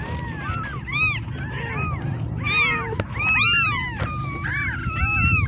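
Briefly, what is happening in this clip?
Newborn kittens, eyes still closed, mewing over and over in short high calls that rise and fall in pitch.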